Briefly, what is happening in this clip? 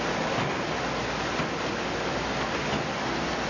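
Steady, even roar of fish-processing machinery and conveyors, with a few faint knocks.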